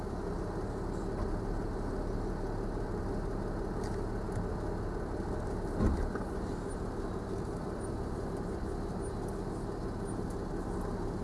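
Land Rover Discovery 4 crawling in low range, heard from inside the cabin: a steady engine and rolling drone, with a single thump about five and a half seconds in.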